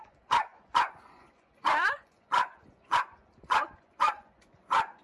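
Small dachshund barking repeatedly: about nine short, sharp barks, roughly two a second.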